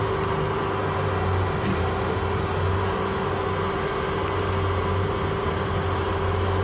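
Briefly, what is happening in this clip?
Steady hum of a running kitchen appliance, with a few faint light taps.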